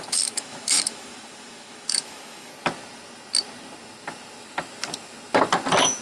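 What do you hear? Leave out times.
Socket ratchet clicking in short, uneven strokes as it turns a nut on an Echo chainsaw's bar cover.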